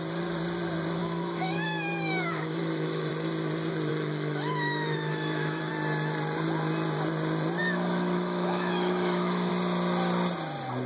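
Diesel pickup truck engine held at high, steady revs under heavy load while pulling a weight sled. The pitch steps up slightly about seven and a half seconds in, then the revs drop off sharply near the end as the pull finishes.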